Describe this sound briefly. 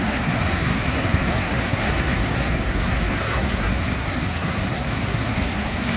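Sea surf breaking and washing over a pebble beach: a continuous rush of waves and foam.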